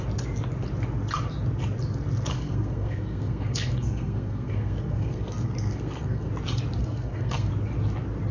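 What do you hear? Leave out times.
A person eating rice and curry: wet chewing and squishing with many short, irregular clicks and smacks, over a steady low hum.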